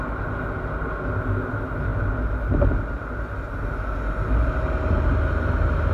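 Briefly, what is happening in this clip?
Steady, muffled road and drive rumble of a moving car, heard through a sealed waterproof camera casing on the front bumper.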